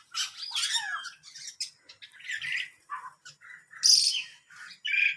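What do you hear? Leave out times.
A mixed flock of aviary birds, lovebirds, cockatiels and mynas among them, calling in a run of short, harsh squawks and chirps.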